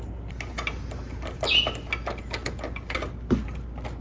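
Hand screwdriver driving small screws through a plastic bracket into the table's sheet-metal frame: irregular small clicks and ticks of the screw and tool.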